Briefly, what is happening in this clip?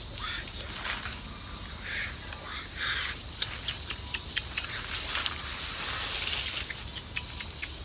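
Steady high-pitched chorus of insects in tropical forest.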